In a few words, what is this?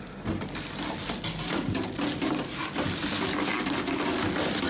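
plastic wrap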